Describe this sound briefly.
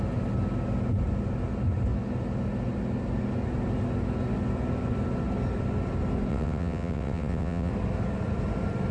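Cabin noise of a Toyota Coaster minibus cruising at highway speed: a steady engine drone and road noise, with faint steady whining tones.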